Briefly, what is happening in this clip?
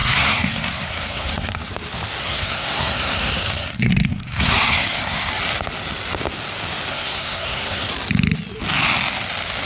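Aerial fireworks display.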